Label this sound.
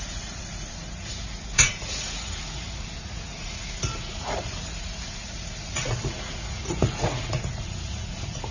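frying food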